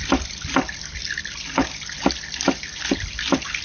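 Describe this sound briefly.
A cleaver chopping red bell pepper on a wooden cutting board: a few scattered cuts.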